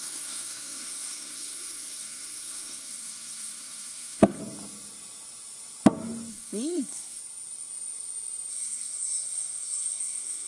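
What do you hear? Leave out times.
Compressed air hissing from an air-tank hose into a soaped tubeless tire on a steel wheel, inflating it to seat the beads.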